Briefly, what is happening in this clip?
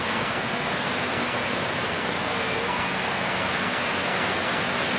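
Water cascading down the walls of the 9/11 Memorial reflecting pool, a steady rush of falling water.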